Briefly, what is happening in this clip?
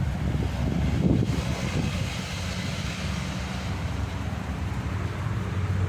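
Continuous traffic noise from a toll road: tyres and engines of passing vehicles making a steady wash of sound with a low engine hum underneath.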